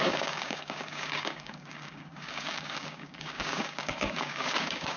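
A fabric pen case handled and unzipped: rustling of the fabric and the rasp of the zipper, with scattered small clicks of the zipper pull.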